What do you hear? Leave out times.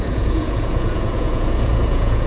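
Motor vehicle engines running in slow traffic: a loud, steady low rumble.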